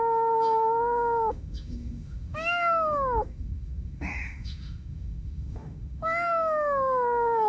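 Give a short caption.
Young black kitten meowing over and over, about seven cries that mostly fall in pitch.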